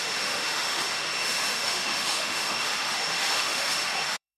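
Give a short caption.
Steady outdoor ambience: an even hiss under a steady high-pitched insect drone.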